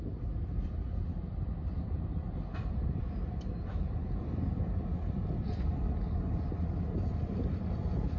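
Southwest Pennsylvania Railroad diesel locomotives rumbling steadily as they approach, growing slightly louder, with a few faint high ticks over the engine noise.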